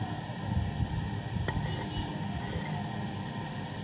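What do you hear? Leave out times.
Silicone pastry brush spreading pizza sauce over raw dough in a pan: faint soft brushing over a steady background hiss.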